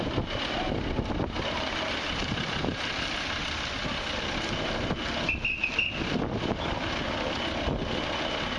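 Cars moving slowly at low speed, heard under a steady, dense noisy rush. A short, wavering high tone sounds a little after five seconds in.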